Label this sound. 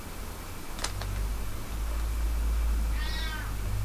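cat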